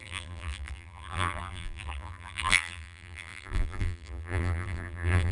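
Wind rumbling on an action camera's microphone as a windsurf board moves over choppy water, with several louder surges of water splashing and spray hitting the board and camera.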